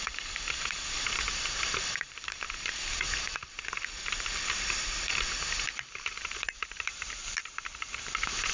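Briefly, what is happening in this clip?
Waterfall spray hitting a body-worn camera at close range: a dense crackle of droplet hits over the rush of falling water.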